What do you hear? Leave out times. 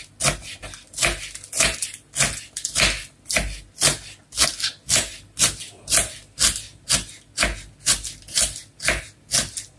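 Kitchen knife shredding a lettuce leaf on a wooden cutting board.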